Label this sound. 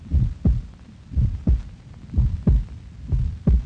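thumping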